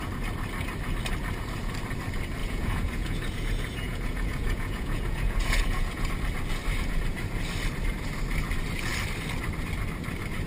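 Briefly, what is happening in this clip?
Steady, muffled low rumble of the skiff's idling outboard motor.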